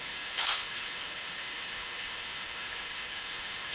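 Black powder trickled off a folded sheet of paper into a beam powder scale's pan, heard as two brief soft rustles, about half a second in and near the end, while a 12-grain FFG charge is topped up. Under them, a faint steady electrical hum.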